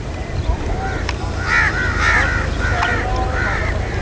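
Birds calling in a quick run of short, repeated calls that starts about a second in, with two sharp clicks in between.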